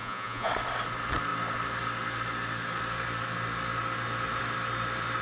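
Trane YCC packaged air conditioner running: the compressor and condenser fan give a steady hum with a higher whine over it, and two light clicks come about half a second in. The compressor is running on a makeshift repair of a damaged terminal.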